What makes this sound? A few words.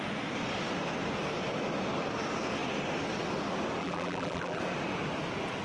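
jet airliner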